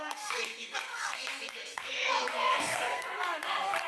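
Congregation clapping, the claps uneven and frequent, under several raised voices calling out.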